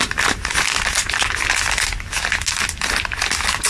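Wrapping paper around a small gift package crinkling in irregular rustles and crackles as the package is handled and felt.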